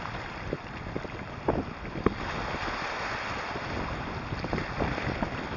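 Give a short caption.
Small sea waves washing over a pebbly shore close by, with wind buffeting the microphone. A few short ticks stand out from the steady wash.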